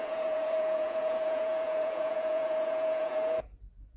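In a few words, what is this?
motor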